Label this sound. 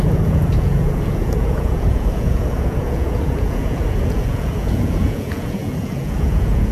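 wind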